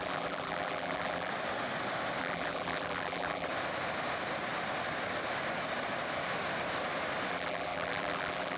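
Grand Coulee Dam spilling, with water pouring over the spillway and jetting from all its outlet tubes: a steady, loud roar of falling water with no let-up.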